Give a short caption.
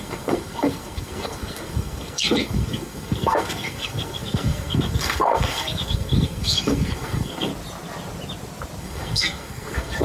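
Mother hen clucking in short, low calls while her small chicks cheep around her with many faint, quick peeps. The clucks come irregularly.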